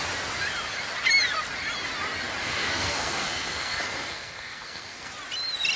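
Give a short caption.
Surf washing against the shore, with birds calling over it.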